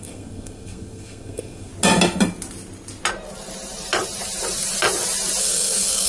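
Skewers of marinated chicken tikka set down in a hot oiled nonstick pan: a cluster of knocks about two seconds in and a few single taps, then the chicken starting to sizzle in the oil, the sizzle growing louder toward the end.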